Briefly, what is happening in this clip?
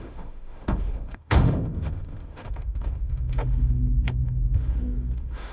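Van cab sounds: a run of clicks and thunks from door and controls.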